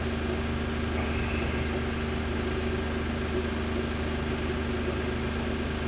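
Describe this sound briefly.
Steady mechanical hum with a few constant tones over a soft hiss.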